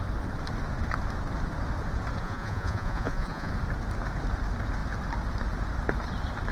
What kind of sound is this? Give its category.
Soundscapes > Nature